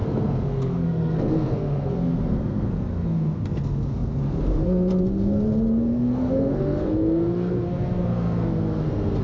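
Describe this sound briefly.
Porsche 911 GT3's naturally aspirated flat-six engine heard from inside the cabin while driving. The engine pitch climbs and falls several times as the car accelerates and shifts through the gears.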